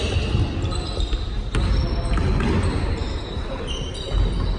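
A basketball bouncing on a hardwood gym floor, with several sharp bounces and sneakers squeaking in short, high chirps as players run.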